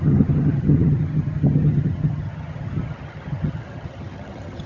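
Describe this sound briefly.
Wind buffeting the microphone in gusts.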